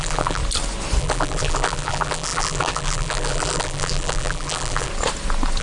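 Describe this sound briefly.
Close-up eating sounds: chewing and crunchy bites of jajangmyeon noodles with chopped raw green chilies, in many small wet clicks.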